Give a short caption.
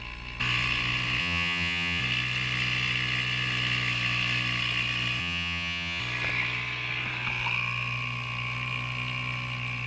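A 3 hp Sears outboard motor running steadily at speed, pushing an aluminium canoe, with water splashing along the hull.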